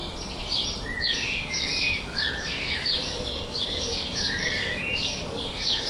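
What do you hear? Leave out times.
Forest birds calling.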